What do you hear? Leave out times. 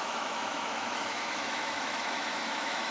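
Hand-held gas blow torch burning steadily, its flame played onto hardened PLA plastic to melt it off a 3D printer's hot end: a loud, even rushing hiss.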